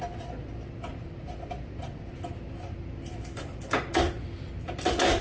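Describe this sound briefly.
Hands handling an indoor electric grill's metal heating element and its cardboard and tape packing: faint light clicks.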